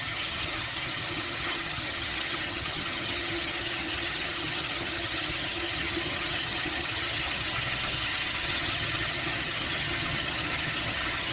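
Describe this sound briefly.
Chicken drumsticks frying in hot oil in a wok, a steady sizzling hiss that grows slightly louder, with a low rumble underneath. The pieces are being fried until golden.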